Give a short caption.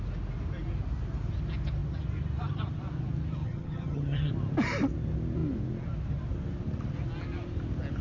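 Busy street ambience.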